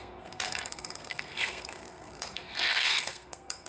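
Plastic ball and red plastic stick blade clicking, knocking and scraping on a hard floor in a quick run of small taps, with a louder scrape about three seconds in.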